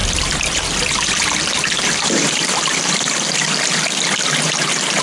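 Water spilling over the rim of an urn fountain and trickling down its sides into the pond: a steady, light splashing trickle.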